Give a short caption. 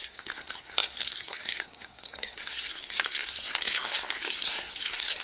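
Wire whisk stirring thick cocoa cookie batter in a glass bowl.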